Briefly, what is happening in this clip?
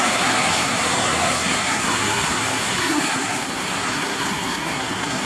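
John Deere 5075E tractor's three-cylinder diesel engine running as the tractor drives and works its front loader, the engine speed rising and falling.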